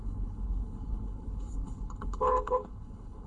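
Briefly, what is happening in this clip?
Steady road and engine rumble inside a moving car's cabin.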